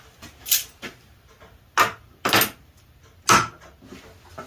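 A few sharp, separate knocks and clicks as a clamp and a plastic drilling jig are set against a wooden drawer face and clamped down. The loudest knock comes about three and a half seconds in.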